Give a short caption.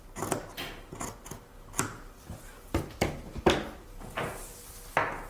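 Scissors cutting.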